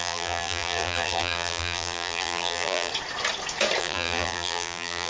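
A spoon scraping and a plastic food container clicking and knocking as ground meat is scooped out and the snap lid is put back on, with sharp clicks about three and four seconds in. A steady watery hiss runs underneath.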